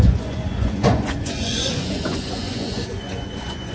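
Express passenger train at a station platform, with a low rumble from the coaches and a sharp knock about a second in. A hiss follows from about one and a half to three seconds in, with voices on the platform underneath.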